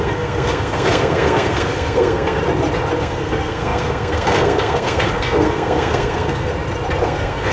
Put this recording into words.
Sound from construction site, Rode NT4+Zoom H4n